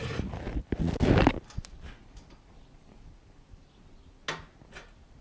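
Steel swing-arm pivot bolt sliding and scraping out through the motorcycle frame's pivot for about two seconds, followed by quieter handling with a couple of light metal clicks near the end.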